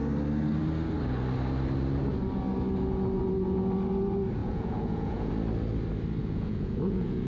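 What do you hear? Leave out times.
Sport motorcycle engine pulling hard through a gear.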